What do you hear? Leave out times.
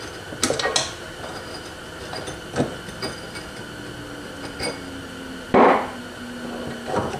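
Steel clutch parts and chain of a Zündapp R150S scooter engine clinking and knocking against each other and the aluminium crankcase as they are handled and fitted. The clinks are short and scattered.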